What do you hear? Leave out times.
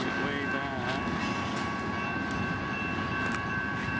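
Freight train of double-stacked shipping containers running past, a steady rumble with scattered sharp clicks from the wheels and several steady high tones held over it throughout.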